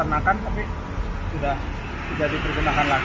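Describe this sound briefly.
A low, steady engine rumble of motor traffic, with indistinct voices over it.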